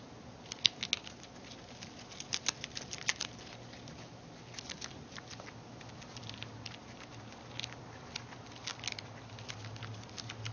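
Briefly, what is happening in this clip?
Two-month-old guinea pig chewing a lettuce leaf: quick, crisp crunching bites in irregular runs with short pauses between them.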